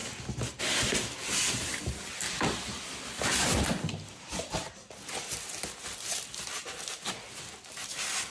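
Rustling and crinkling of thin protective wrapping and a cardboard box as a wrapped pet sofa is handled and lifted out. A few louder rustles come in the first half, followed by quieter handling.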